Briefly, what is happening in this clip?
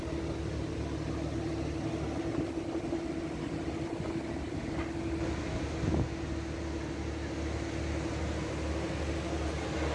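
Steady mechanical hum with a low drone and a constant tone, like fans or air-handling machinery running in a large hall.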